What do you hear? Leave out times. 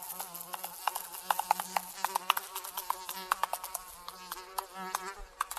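A flying insect buzzing, coming and going, among many short sharp clicks and chirps.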